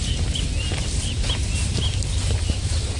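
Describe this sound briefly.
Many short birds' chirps repeating over a low rumble, with the soft steps of a horse walking through dry grass.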